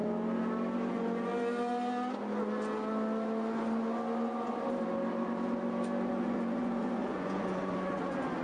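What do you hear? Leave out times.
Honda CR-X EE8's 1.6-litre VTEC four-cylinder heard from inside the cabin under hard track driving.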